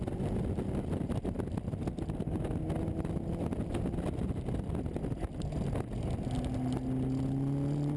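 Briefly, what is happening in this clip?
Mazda MX-5's four-cylinder engine at speed, half buried under heavy wind buffeting on the microphone in the open cockpit.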